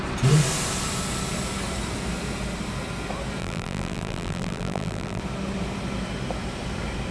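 Bus engine running steadily at low speed while the coach is manoeuvred, heard from inside the driver's cab. About half a second in there is a short loud hiss of air that fades over about a second.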